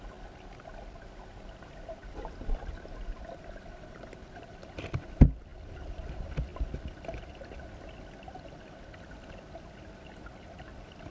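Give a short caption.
Muffled underwater sound of a goldfish pond, heard through a GoPro Hero3+ in its waterproof housing: a low steady water rumble with a faint steady hum.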